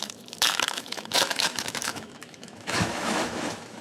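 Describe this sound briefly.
Foil wrapper of a Topps baseball card pack being torn open and crinkled.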